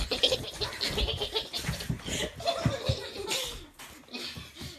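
A person laughing under their breath close to the microphone, mixed with rustling and many soft knocks from the phone being handled.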